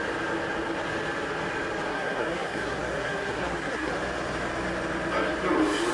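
Steady running noise inside a Moscow Metro Ezh3 track-measuring car, a hum carrying several steady tones. A hiss starts near the end.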